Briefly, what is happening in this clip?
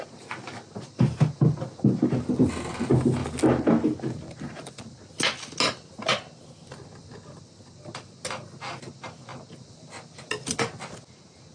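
Kitchen handling noises: scattered light clicks and knocks of utensils and dishes.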